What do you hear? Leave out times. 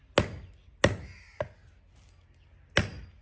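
Hatchet chopping dry tree branches into short lengths on a concrete block: about a dozen sharp, separate chops, often two in quick succession, with short pauses between.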